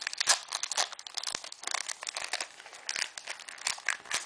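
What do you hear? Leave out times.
Foil wrapper of a Pokémon EX Dragon booster pack crinkling as it is handled and torn open, a dense run of irregular crackly snaps.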